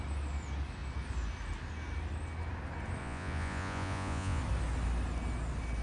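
A level crossing warning alarm sounding as short, evenly repeated high tones while the warning lights change from amber to flashing red. A Mini hatchback drives over the crossing, its road noise swelling and loudest about three and a half to four and a half seconds in, over a steady low rumble.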